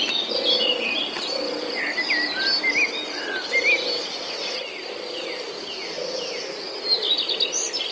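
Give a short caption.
Forest ambience: many birds chirping and calling in short, quick notes over a steady high insect trill, like crickets.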